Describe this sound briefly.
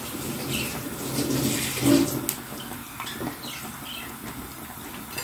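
Battered naan pakora frying in hot oil in a frying pan, with a steady sizzle and a few small crackles.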